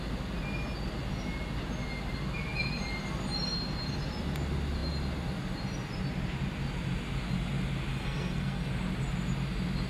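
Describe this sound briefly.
Steady low hum and rushing noise on the open deck of a large car ferry under way: the ship's machinery running, with wind and water going by, at an even level throughout.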